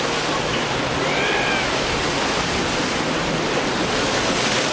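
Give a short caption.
Steady wash of surf and rough water with wind noise, under a low steady hum from the boat's engine as it runs through choppy inlet waves.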